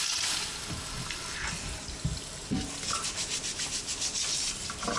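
Tap water splashing into a stainless-steel sink over russet potatoes, loudest as it starts. From about three seconds in, a dish brush scrubs a potato's skin in quick back-and-forth strokes under the running water, with one dull knock near the middle.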